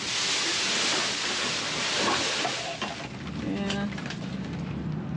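Loud rustling hiss of a denim sleeve brushing against the microphone as a person climbs out of a metal dumpster, lasting about three seconds, then a low steady hum.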